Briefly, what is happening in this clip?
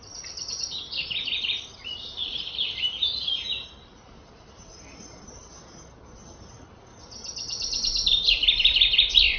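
A bird singing.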